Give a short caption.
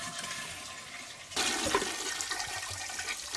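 Toilet with a Fluidmaster Duoflush dual-flush valve flushing.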